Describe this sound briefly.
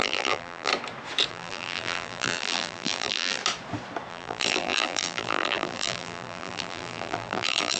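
A power wrench rattles as it runs the nut down the strut shaft: a few short bursts.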